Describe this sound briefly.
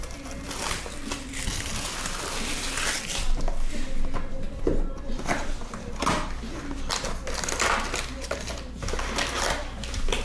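Crinkling of a trading-card pack wrapper with sharp crackles as it is handled and torn open, and the cards shuffled in the hands.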